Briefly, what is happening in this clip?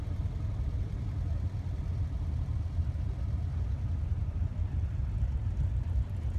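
Air-cooled Volkswagen flat-four engines running at parade pace, a steady low rumble.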